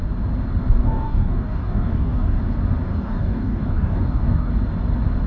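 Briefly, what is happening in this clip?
Steady low rumble inside a stationary car.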